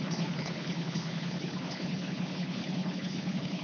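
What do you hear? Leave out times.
Kubota K008-3 micro excavator's small three-cylinder diesel engine running steadily as the machine tracks along.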